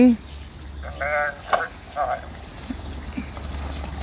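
A powered wheelchair driving slowly into a shallow, stony stream ford, with faint water sloshing around its wheels over a low steady rumble. A voice holds a drawn-out note at the very start, and short snatches of speech follow.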